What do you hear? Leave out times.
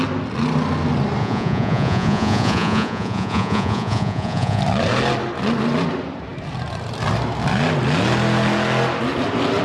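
Monster truck engine revving hard over and over, its pitch climbing and dropping as the throttle is opened and let off, with a couple of brief lulls.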